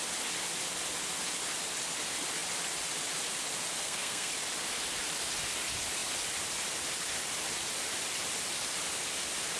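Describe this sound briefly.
Heavy rain pouring down steadily on a swimming pool and concrete patio, a dense, even hiss that does not let up.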